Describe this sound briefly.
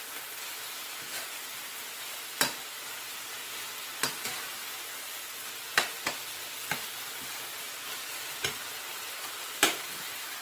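Food sizzling in a Copper Chef frying pan.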